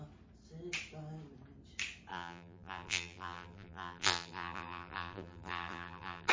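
Fingers snapping to a steady beat, about one sharp snap a second, the loudest near the end.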